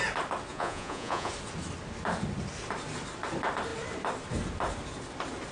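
Chalk writing on a chalkboard: an irregular run of short taps and scratches as each stroke is made.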